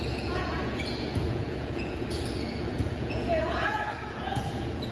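Volleyball rally in a large gym hall: several sharp slaps of hands and forearms on the ball, with players' short shouted calls, all echoing in the hall.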